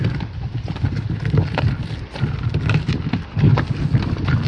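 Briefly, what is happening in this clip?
Kayak hauled down a dirt and gravel path, its hull scraping and bumping over the ground, mixed with crunching footsteps.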